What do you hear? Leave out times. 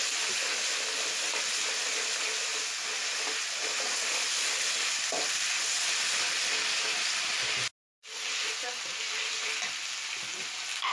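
Onions and ginger-garlic paste sizzling in hot oil in an aluminium kadhai, stirred with a metal perforated ladle that clicks against the pan a few times.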